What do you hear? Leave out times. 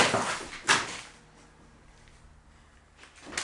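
Envelopes and papers being handled and set down on a wooden desk: a few knocks and paper rustles.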